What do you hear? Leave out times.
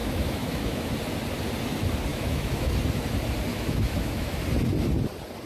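Waterfall rushing: a steady, even noise of falling water.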